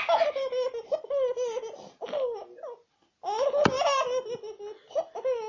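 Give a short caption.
A baby laughing in repeated high-pitched bursts.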